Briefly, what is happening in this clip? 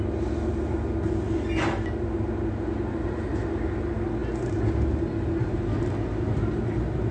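Double-decker bus running along the road, heard from the upper deck: a steady whine over a low engine and road rumble that shifts as the bus changes speed.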